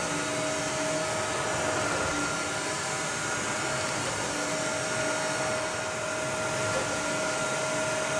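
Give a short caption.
Rosa Linea Avion 11-7 grinding machine running: a steady mechanical whir with several steady tones on top.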